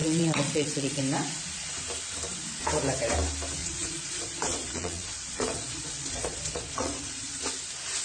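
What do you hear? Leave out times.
A spatula stirring and scraping potato-onion masala around a black kadai, the strokes coming irregularly over a light frying sizzle.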